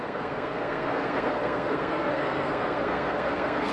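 Steady, even hiss and rumble of ambient launch-pad audio during the final countdown, with the rocket's engines not yet lit.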